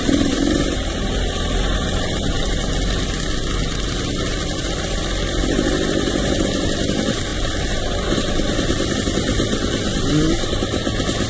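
ATV engine running under way on a dirt trail, its revs rising and falling several times as it is throttled up and eased off.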